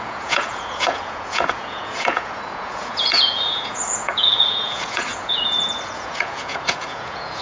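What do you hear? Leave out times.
Chef's knife slicing tomatoes on a wooden chopping board.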